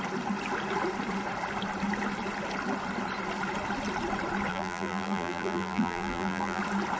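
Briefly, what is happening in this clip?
Recording of a small upland stream (a burn) running and gurgling steadily.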